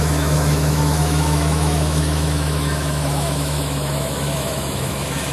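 Four-wheel farm tractor engine running steadily as it tills a flooded rice paddy, its hum slowly fading as the tractor pulls away.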